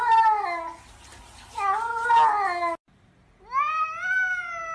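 Cats meowing: two long, wavering meows, then after a short break a second cat gives one long meow that rises in pitch and then holds.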